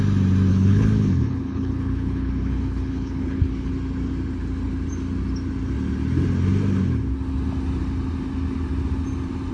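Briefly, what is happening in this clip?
Jeep's engine revving up and dropping back in several short surges as it crawls up a steep rocky trail at low speed.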